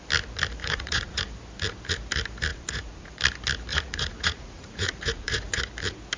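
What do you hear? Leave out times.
Lamzu Maya gaming mouse scroll wheel being rolled, its encoder ticking notch by notch in quick runs with short pauses between. The ticks are crisp and even, with no crunching.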